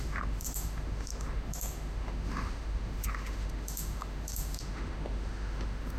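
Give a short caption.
Computer mouse clicking at irregular intervals, placing points one after another, some clicks coming in quick pairs, over a faint steady low hum.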